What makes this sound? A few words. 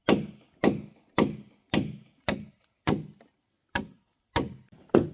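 chopping bamboo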